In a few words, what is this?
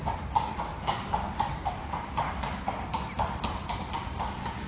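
horse hooves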